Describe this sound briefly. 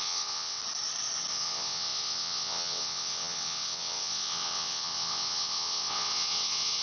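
High-speed rotary grinder whining and hissing as its small bit cuts into the aluminium port of a 1972 Yamaha AT-2 two-stroke cylinder, grinding out casting slag during porting.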